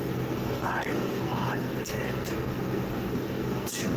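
A man's very slow whispering, each syllable drawn out, broken by a few sharp clicks, over a steady low background hum.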